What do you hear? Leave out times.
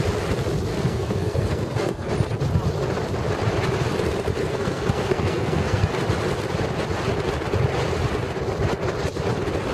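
Steady road and wind noise inside a moving car, with wind buffeting the microphone.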